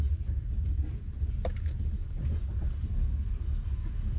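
Steady low rumble of a moving passenger train, heard from inside the carriage, with a single sharp click from the running gear about one and a half seconds in.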